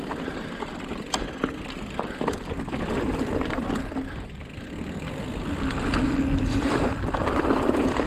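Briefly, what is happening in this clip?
Mountain bike riding over rough trail: tyres rolling on dirt and stones, with many short knocks and rattles from the bike over bumps and a steady buzz. Wind is on the microphone.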